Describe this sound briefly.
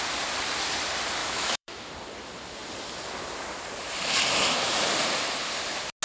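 Mediterranean surf washing up a sandy beach and drawing back, swelling and ebbing in slow waves, with wind rumbling on the microphone at times.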